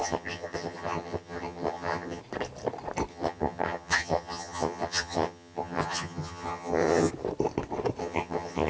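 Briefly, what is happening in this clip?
A person chewing crispy fried pork tangsuyuk in sauce close to the microphone.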